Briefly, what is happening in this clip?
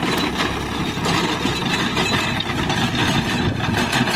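Mahindra 475 DI tractor's four-cylinder diesel engine running steadily under load while it drives a Shaktiman rotavator tilling dry soil.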